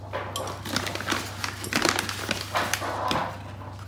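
A metal measuring cup scooping flour from a paper bag and being levelled off with a knife: a string of short, irregular scrapes, clinks and paper rustles.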